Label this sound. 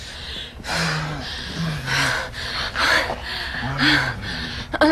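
breathing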